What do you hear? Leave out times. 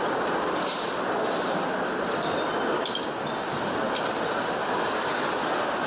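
Engine assembly-line factory noise: a steady machinery hum with a few short metal clinks and clicks.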